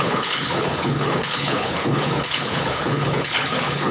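Screw-making machine for stainless steel screws running: loud steady mechanical clatter with a repeating knock about twice a second.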